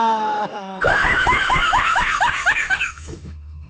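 A voice held on one drawn-out sound, then laughter about a second in: a quick run of short laughs, several a second, fading out after about two seconds.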